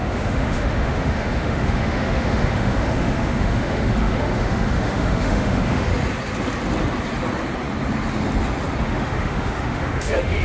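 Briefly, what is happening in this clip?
City street ambience: a steady rumble of traffic and vehicles with faint passing voices. The background changes abruptly several times as one street recording gives way to another.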